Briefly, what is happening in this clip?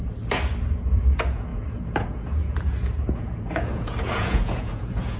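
A ladle knocking against the sides of a plastic mixing bowl and a foil tray while thick bean batter is ladled across: a handful of sharp clicks.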